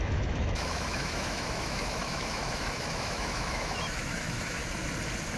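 Water running steadily over the rim of a stone fountain basin and down into the channel beside it. A muffled underwater rumble comes first and cuts off suddenly about half a second in.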